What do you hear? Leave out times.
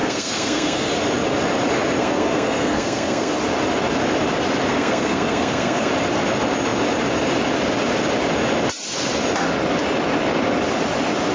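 Loud, steady running noise of packing machinery on a concrete roof tile line, where a film-hooding machine pulls a plastic hood down over a stacked pallet of tiles.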